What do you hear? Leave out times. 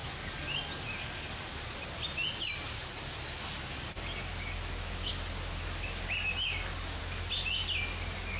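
Outdoor ambience: a steady high-pitched insect whine.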